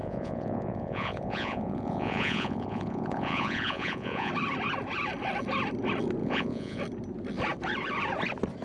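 Large spinning reel under load as a hooked fish is fought: the reel is cranked hard while the drag gives line in squealing, zipping bursts, heaviest through the middle.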